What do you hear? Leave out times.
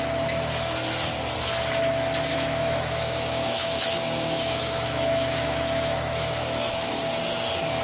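Hart cordless stick vacuum switched on.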